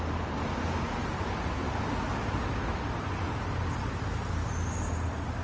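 Scania K230UB city bus pulling away, its five-cylinder diesel engine and ZF automatic gearbox running under load, a loud gearbox whine mixed with a low engine rumble. It fades slightly as the bus draws away, with other road traffic around it.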